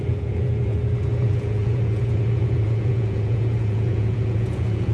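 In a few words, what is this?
bus engine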